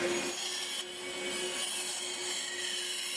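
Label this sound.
power tools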